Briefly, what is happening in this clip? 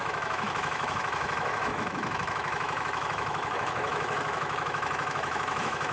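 A small engine running steadily, with now and then a sharp clink of shovels and buckets on gravel and rock.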